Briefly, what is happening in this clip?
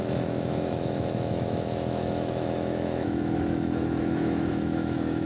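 Vintage motorcycle engine running steadily.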